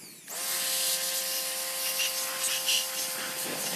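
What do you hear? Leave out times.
Handheld electric power tool whining in several long runs with short stops between them.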